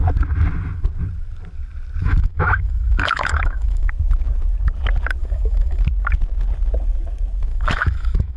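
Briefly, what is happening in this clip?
Water sloshing and gurgling around a waterproof action-camera housing as it moves in and out of the sea beside a boat, over a steady low rumble, with many sharp knocks.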